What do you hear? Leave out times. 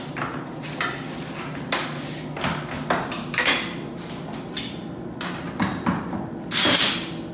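Sharp clacks and knocks as a plastic paper towel dispenser housing and its metal mounting bracket are handled and set against the wall.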